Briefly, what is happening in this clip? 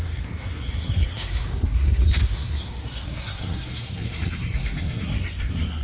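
Woodland ambience: small birds chirping on and off, including a short rapid trill, over a low rumble.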